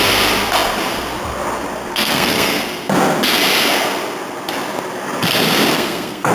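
Kick scooter riding on a concrete skatepark floor: about six sudden thuds, each followed by a rush of rolling noise that fades away.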